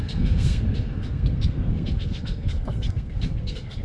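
Small birds chirping in quick, repeated short notes over a steady low rumble.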